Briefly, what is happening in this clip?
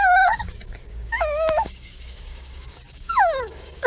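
German Shorthaired Pointer puppy whimpering.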